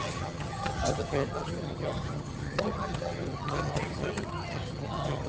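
Background chatter of several voices, with a few sharp knocks, the loudest about four seconds in.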